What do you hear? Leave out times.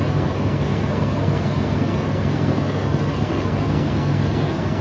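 Indesit IDC8T3 8 kg condenser tumble dryer running mid-cycle: a steady low hum from its motor and fan with the drum turning, unchanging throughout.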